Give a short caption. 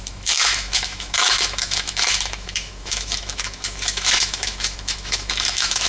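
Foil wrapper of a Panini Select trading-card pack being torn open and crinkled by hand.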